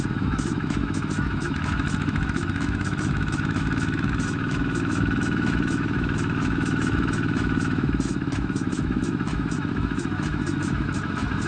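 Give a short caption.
Two-wheel walking tractor's single-cylinder diesel engine running steadily with a fast, even chugging beat, working to pull its loaded trailer out of the mud.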